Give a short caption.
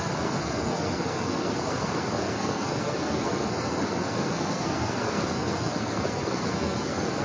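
Waterfall's steady rushing roar of falling water.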